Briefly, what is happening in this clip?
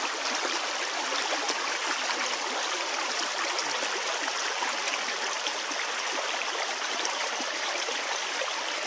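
Small, shallow creek burbling steadily over stones.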